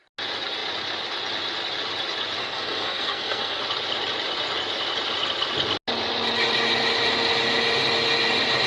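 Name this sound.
lathe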